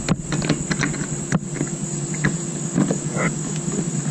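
A handful of sharp plastic clicks and taps as an inflatable kayak's air valve cap is opened and the inflator hose is handled. Under them runs a steady high-pitched insect drone.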